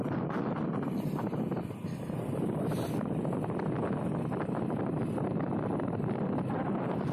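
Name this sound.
wind noise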